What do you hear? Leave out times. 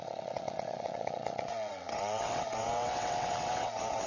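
Two-stroke chainsaw sawing into a durian tree trunk, running at full revs with its pitch dipping and recovering as the chain loads in the cut.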